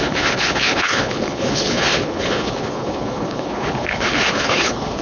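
Bench scraper cutting down through sticky pizza dough and scraping across a countertop, with soft rubbing as the dough pieces are pulled apart: a few short scrapes in two clusters.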